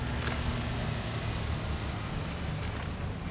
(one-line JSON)
{"title": "Molo, Punto Franco Vecchio, Trieste - gear squeeking, ship drone", "date": "2013-09-07 20:05:00", "description": "ambience at Molo 4, Punto Franco Vecchio. light waves, a squeeking ship at the landing stage, drone of a boat leaving the harbour.\n(SD702, AT BP4025)", "latitude": "45.65", "longitude": "13.77", "altitude": "29", "timezone": "Europe/Rome"}